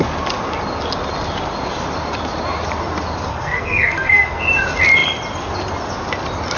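Steady outdoor background noise with a few short bird chirps about three and a half to four and a half seconds in.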